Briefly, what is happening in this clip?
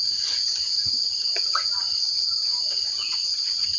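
Insects in the undergrowth keep up a steady, high-pitched drone.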